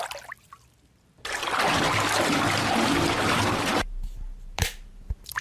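Running water trickling steadily for about two and a half seconds, followed by a single sharp click about four and a half seconds in.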